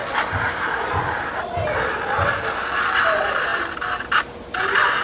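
Felt-tip permanent marker scratching across a paper plate as a long curved line is drawn, with a brief break about four seconds in when the tip lifts.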